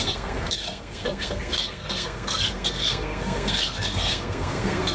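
Metal spatula scraping and clanking against an iron wok as noodles are stir-fried, repeated irregularly about twice a second, over a faint frying hiss.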